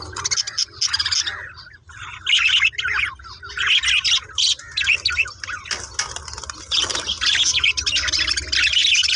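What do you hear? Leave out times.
Several budgerigars chattering and chirping: a busy, nearly unbroken stream of quick calls with only short pauses.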